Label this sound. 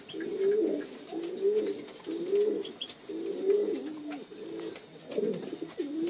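pigeon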